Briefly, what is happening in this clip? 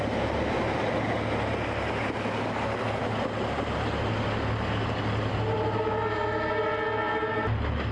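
Diesel-hauled passenger train rolling past: carriage wheels rumbling on the rails over a steady low engine drone.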